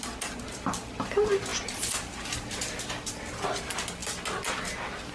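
Small dog with a tennis ball in its mouth moving on a tiled floor: scattered sharp clicks and taps, with a short whine about a second in.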